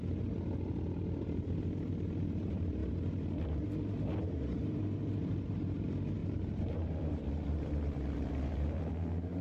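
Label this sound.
motorcycle engine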